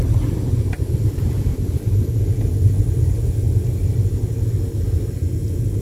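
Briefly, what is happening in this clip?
Steady low rumble of a small automatic car driving slowly, engine and tyre noise heard from inside the cabin.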